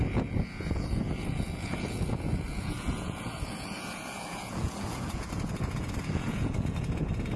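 Engine of a 1973 Snowbug Superbug vintage snowmobile running steadily as the machine drives across grass.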